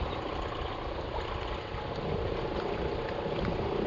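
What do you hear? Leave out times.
Wind rumbling on the microphone.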